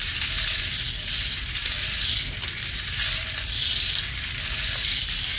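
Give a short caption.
Remote-control toy's small electric motor and plastic gears running with a steady whirring hiss, broken by plastic clicks and rattles.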